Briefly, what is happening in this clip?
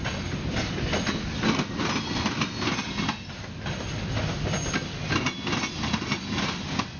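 Freight train of covered hopper cars rolling past close by: a steady rumble with the wheels clicking and clacking over the rail joints.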